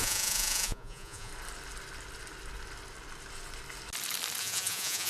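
A gas stove burner hisses steadily under a frying pan for about a second, then stops abruptly. From about three and a half seconds in, hot oil sizzles and crackles as cottage-cheese patties (syrniki) are laid into the pan to fry.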